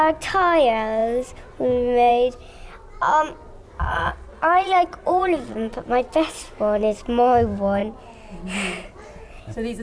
Tiles display with 3/4L